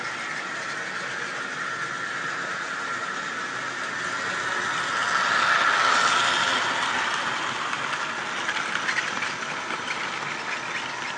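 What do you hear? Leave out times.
Model railway trains running on the layout track.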